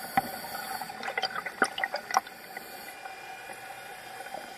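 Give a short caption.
A scuba regulator breathing underwater in a slow cycle.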